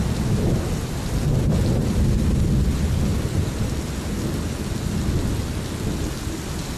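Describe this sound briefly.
Thunder rolling several times over a steady hiss of rain.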